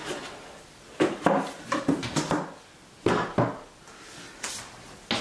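Boxes and small toiletry items being handled and set down in a wooden bathroom cabinet: a handful of sharp knocks and clatters, bunched in the middle and again near the end, with softer rustling between.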